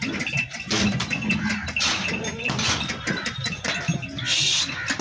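A crowded pen of Makhi Cheeni goats jostling and shuffling, with many short clicks and rustles of hooves and bodies. About four and a half seconds in there is a short, loud hissing burst.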